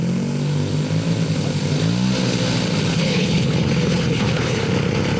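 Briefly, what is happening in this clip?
Twin DLE 111cc gasoline engines of a giant-scale F7F Tigercat RC model running as the plane rolls across grass toward the listener, getting steadily louder.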